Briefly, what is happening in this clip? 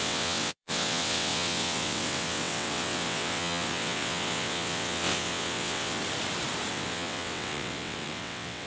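Steady rush of fast-flowing water.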